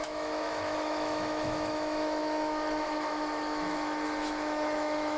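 An electric motor running at a constant speed with a steady, unchanging whine and a hiss of air above it.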